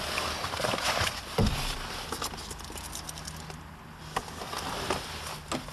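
Scattered small clicks and knocks from hands and objects being handled inside a car cabin, with one loud thump about one and a half seconds in. A faint, steady, low hum begins about halfway through.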